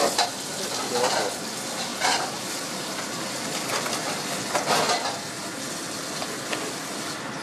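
Soba noodles being stirred loose with long wooden chopsticks in a wire strainer basket sunk in a boiling-water noodle cooker: a steady bubbling hiss of the boiling water, with intermittent clinks and knocks of chopsticks and strainers against the metal.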